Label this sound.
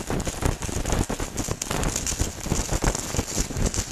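welding arc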